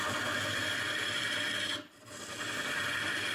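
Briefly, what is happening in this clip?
Lathe gouge cutting the inside of a spinning wood bowl, a steady hissing rasp as long shavings peel off.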